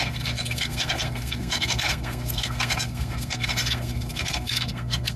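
An M3 tap turned with pliers to cut threads into the plastic of a droid's head: irregular scratchy clicks and scrapes as the tap bites and is re-gripped, several a second.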